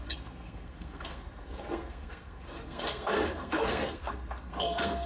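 Steel kitchen pots and vessels knocking and clattering as one is taken out, with a few loud clanks about three seconds in, then a thin ringing tone near the end.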